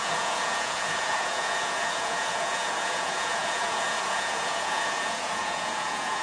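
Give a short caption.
Dog grooming blow dryer running steadily while drying a dog's head: an even rush of air with a thin, steady whine over it.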